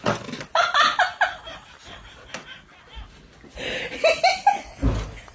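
A person laughing in short, rhythmic, high-pitched bursts, about half a second in and again near the end.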